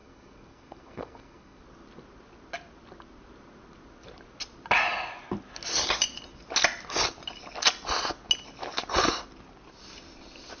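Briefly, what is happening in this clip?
Close-miked mouth sounds of a person eating.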